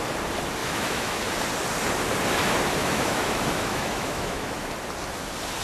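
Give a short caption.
Ocean surf breaking on a sandy beach.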